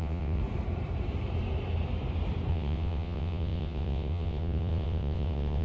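Vehicle running with a steady low rumble, as of engine and road noise while driving.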